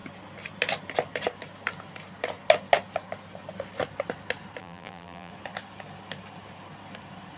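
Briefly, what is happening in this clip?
Plastic bag and plastic mixing bowl being handled while dough is squeezed into a cup.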